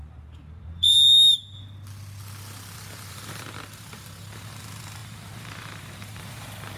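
Referee's whistle blown once, a loud steady blast of about half a second about half a second in, signalling the start of a speedball round; afterwards only a steady low hum and background noise.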